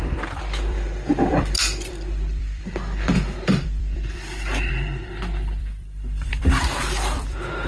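Handling noise from a cardboard LP sleeve being lifted off a wooden easel and laid on a table. There are a few light sharp knocks and taps, and near the end a brief sliding rustle, over a low steady hum.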